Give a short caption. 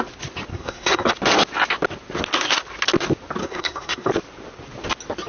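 Scattered, irregular metallic clicks and clinks of a socket and cordless tool being handled and set against the engine mount's bolts.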